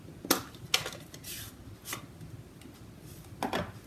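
A few faint clicks and taps of a plastic ink pad case being handled and opened.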